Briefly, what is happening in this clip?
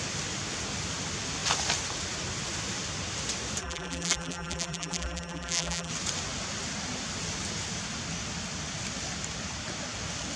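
Steady outdoor hiss with a few brief rustles, likely dry leaves shifting as macaques move on the leaf-covered ground.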